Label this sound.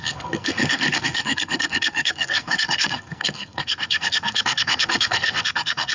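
knife scraping wood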